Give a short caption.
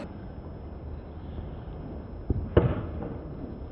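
Tennis rally.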